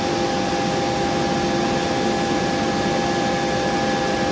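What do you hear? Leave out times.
Automatic forging line machinery with its induction heating furnace running: a steady mechanical hum carrying several high, steady tones, with a few faint clicks and knocks scattered through.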